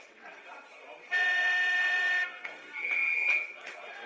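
Football ground siren sounding once for about a second, a loud steady buzzing horn tone, signalling the start of play. About a second later the umpire's whistle gives one short, high blast. Voices chatter throughout.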